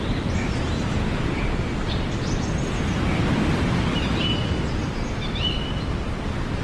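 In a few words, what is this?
birds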